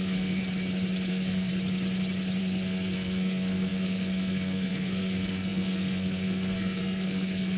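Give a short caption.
AutoGyro MTO Sport gyroplane in cruise flight, heard from the cockpit: the pusher engine and propeller give a steady, unchanging drone with a strong low hum, over a hiss of rushing air.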